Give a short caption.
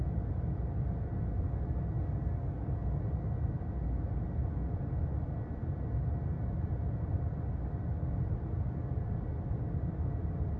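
Steady rushing drone of an electric fan's airflow.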